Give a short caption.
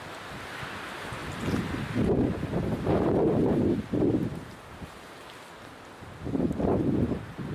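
Wind buffeting a moving microphone, with rustling as it pushes through scrub. The rumbling comes in irregular gusts.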